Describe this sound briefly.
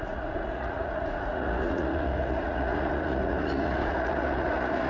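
A TTC Flexity low-floor streetcar passing close by, its wheels running on the rails with a deep rumble and a steady hum from its drive.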